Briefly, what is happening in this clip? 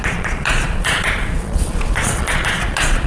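Chalk writing on a blackboard: a quick, irregular run of sharp taps as the chalk strikes the board.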